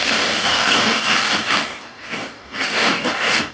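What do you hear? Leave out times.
Nylon fabric rustling and crinkling from the pump sack and sleeping pad being handled: a continuous stretch of rustling.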